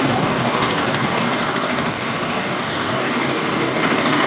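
A machine or small motor running with a fast, steady mechanical rattle.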